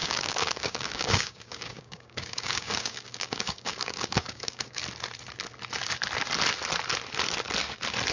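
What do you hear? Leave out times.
Shipping package crinkling and rustling as it is wrestled open by hand, in uneven spells.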